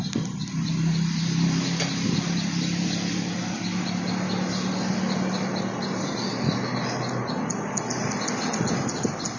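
Outdoor background: a steady low drone with a bird chirping in quick repeated high notes from about seven seconds in.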